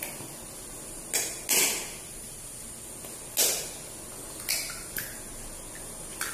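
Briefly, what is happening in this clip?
Steel spoon rapping hen's eggshells to crack them open.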